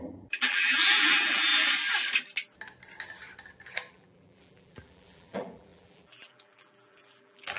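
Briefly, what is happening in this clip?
Clicks, taps and knocks of steel tubing and tools being handled and fitted.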